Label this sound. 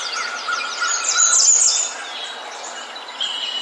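bird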